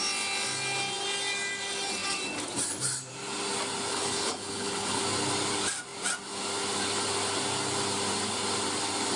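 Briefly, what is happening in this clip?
Woodworking tenoning machine running.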